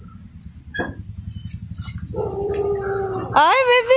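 Dog whining: a short cry about a second in, then a long level whine, then a loud high whine rising in pitch near the end. Underneath, a motorcycle engine idles with a low, fast pulse that stops just before the last cry.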